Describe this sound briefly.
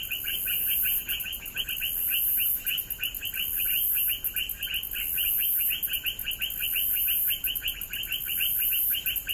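Dense animal chorus.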